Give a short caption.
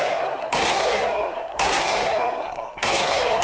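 Close, rapid gunfire from a competitor's rifle and pistol: shots come in quick strings broken by short pauses, loud enough to overload the recording.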